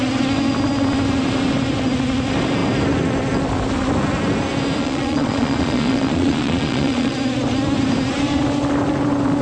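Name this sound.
drone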